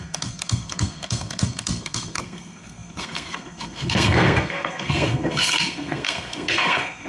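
Quick light clicks and taps of plastic parts being handled, then a louder rubbing sound about four seconds in as the trolling motor's plastic control head is twisted on the shaft, followed by more scattered taps.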